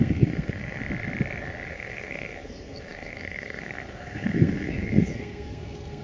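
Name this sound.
frog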